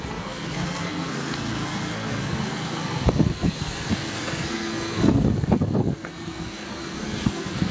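Street traffic: motor vehicle engines running with road noise, swelling louder about three and a half and again about five seconds in.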